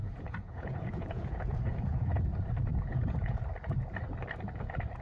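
Wind rumbling on the microphone aboard a small fishing boat at sea, with scattered light clicks and ticks.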